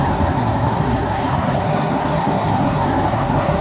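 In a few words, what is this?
spray gun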